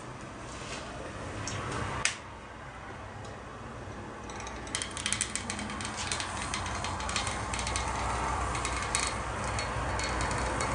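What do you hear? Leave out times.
Handling noise: foam pieces and a hot-wire foam cutter being moved and rubbed.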